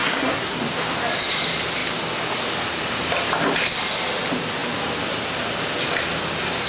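Food-processing machinery running with a steady mechanical noise and low hum, with a high-pitched metallic squeal about one and a half seconds in and again near the end.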